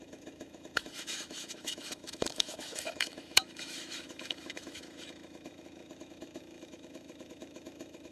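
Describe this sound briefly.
Dirt bike engine running steadily at low throttle, with sharp knocks and rattling as the bike goes over rough trail.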